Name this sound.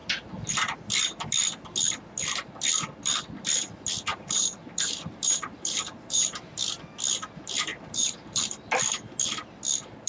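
ratchet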